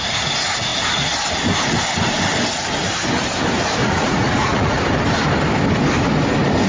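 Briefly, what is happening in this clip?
A train running on rails.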